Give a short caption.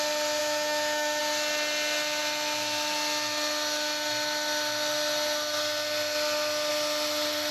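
CNC router spindle running at a steady whine while its carving bit cuts a relief pattern into wood, with a constant hiss from the cutting.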